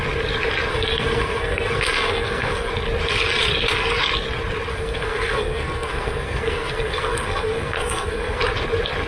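Gravel bike tyres rolling over a loose gravel road, a steady rumble with a few scattered clicks of small stones.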